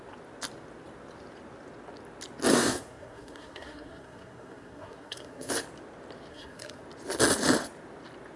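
Konjac noodles in black bean sauce being slurped from a cup: three short slurps about three seconds apart, the last the longest.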